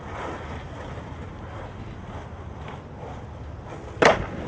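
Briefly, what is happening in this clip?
Skateboard on concrete.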